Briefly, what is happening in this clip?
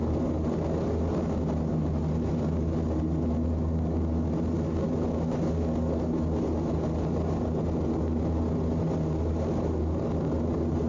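Twin outboard motors running steadily under load, towing a boat on a taut line. A constant deep engine drone that holds the same pitch throughout.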